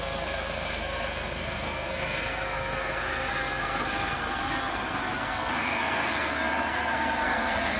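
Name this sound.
helicopter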